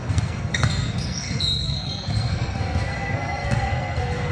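Basketball bouncing on a hardwood gym floor with a few sharp knocks, and sneakers squeaking in short high squeals, strongest about a third of the way in, over a steady low rumble.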